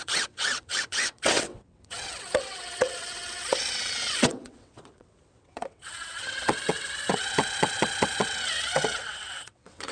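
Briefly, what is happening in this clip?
Cordless drill driving screws through a window's metal mounting clips into an ICF foundation wall. It starts with a string of short trigger bursts.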